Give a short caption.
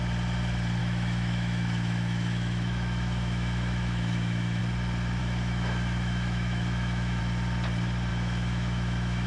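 Kubota BX2670 sub-compact tractor's three-cylinder diesel engine running steadily, with a constant low hum.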